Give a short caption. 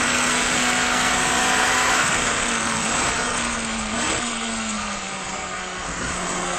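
Ferrari 430 GT race car's V8 heard from onboard, pulling hard with the pitch climbing and stepping down at a couple of upshifts. Later it lifts, with short throttle blips on the downshifts for braking.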